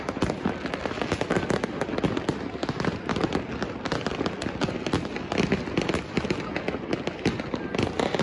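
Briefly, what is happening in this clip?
Fireworks display in full barrage: a continuous run of many overlapping bangs and crackles from bursting aerial shells, with no break.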